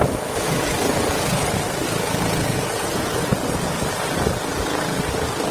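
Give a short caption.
Helicopter taking off and climbing overhead.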